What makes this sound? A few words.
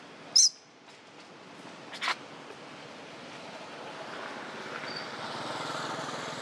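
outdoor ambience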